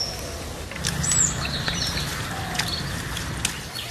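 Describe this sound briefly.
Outdoor rural ambience with a few short bird chirps and scattered light clicks over a low background hum.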